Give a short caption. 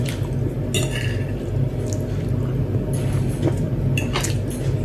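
Metal fork and knife clinking and scraping on a glass plate during a meal, with a few sharp louder clinks and soft chewing, over a steady low hum.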